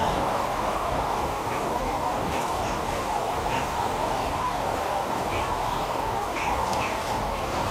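Small birds chirping now and then, short high calls scattered through, over a faint steady background hum.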